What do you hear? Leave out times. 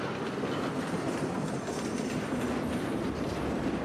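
Double-stack intermodal container train rolling past at close range: the steady rumble and clatter of its wheels on the track.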